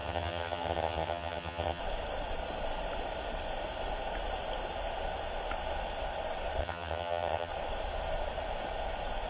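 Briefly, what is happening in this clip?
Flowing river water and air bubbles heard underwater through a camera's waterproof housing: a steady, muffled rush with a low rumble.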